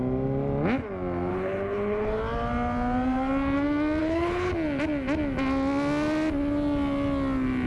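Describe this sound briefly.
Sport motorcycle engine under way in traffic: its pitch climbs with the throttle and drops sharply at each gear change, several times, over a steady rush of road and wind noise.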